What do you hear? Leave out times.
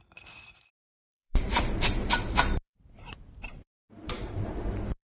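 Dry cornflakes being poured into steel containers: several short bursts of crisp rattling and crackling against metal, each starting and stopping abruptly.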